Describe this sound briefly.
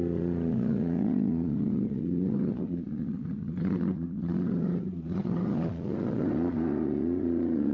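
Can-Am Renegade 1000 XMR ATV's V-twin engine, through an aftermarket SLG exhaust, running under the rider's throttle on a mud trail. The engine note rises and falls as the throttle is worked.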